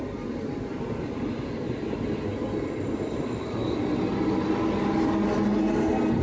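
NS electric passenger train rolling along the platform, wheels and carriages rumbling and growing louder, with a low steady hum joining about four seconds in.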